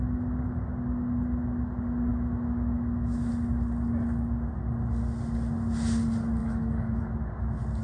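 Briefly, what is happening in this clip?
A motor running with a steady hum.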